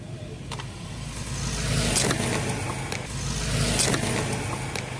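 Car running, heard from inside the cabin, with a few knocks and rustles as a phone is moved about.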